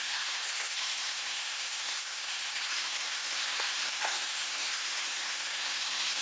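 Marinated pork and beef slices sizzling steadily on a hot round Korean barbecue grill pan, with a few small pops about three and a half seconds in.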